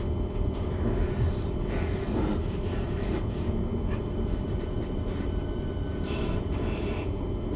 London Borough of Southwark, Greater London, UK - Creaky train between Waterloo East and London Bridge
This is the lovely creaky sound of the train passing between Waterloo East and London Bridge station. If I remember correctly, I made the recording on 17th April, 2011, after going with my friend Kate to the London Marathon to watch her partner running in the race.